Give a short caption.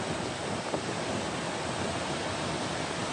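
Gullfoss, a large waterfall, with its falling water making a steady, even rush and no breaks.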